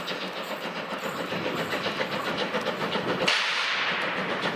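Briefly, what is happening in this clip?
Steam train running with a rapid, steady beat that grows louder.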